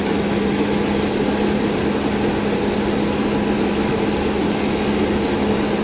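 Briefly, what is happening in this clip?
Cummins ISC 8.3-litre diesel pulling a Nova Bus RTS transit bus, heard on board, with a whine from the rear axle that follows road speed.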